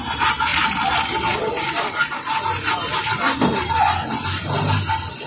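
Metal spatula repeatedly scraping and clacking on a flat iron griddle as egg masala is chopped and turned, in quick irregular strokes.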